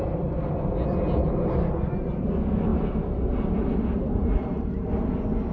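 Airplane flying overhead, a steady engine drone and rumble.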